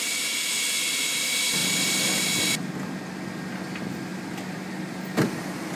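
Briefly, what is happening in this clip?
Airport ground-handling noise in several cut shots.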